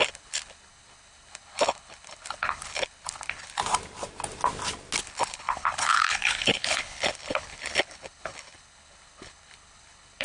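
Foil lid on a plastic yogurt cup crinkling under the fingers and then peeled back, with a loud tearing rip about five and a half seconds in. A single sharp tick near the end.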